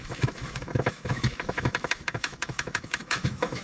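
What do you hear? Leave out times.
Screws being driven by hand with a screwdriver into a metal generator connection box on wooden siding.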